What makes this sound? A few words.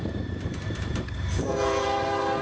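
train horn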